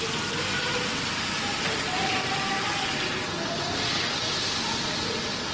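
Food sizzling in a hot cooking pan just after capsicum is added: a steady hiss.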